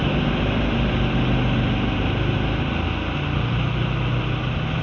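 Steady low mechanical hum over a constant hiss, its pitch shifting slightly about three and a half seconds in.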